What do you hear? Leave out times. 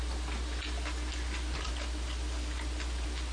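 Close-miked chewing of fried chicken: scattered, irregular faint crunches and mouth clicks, over a steady low electrical hum.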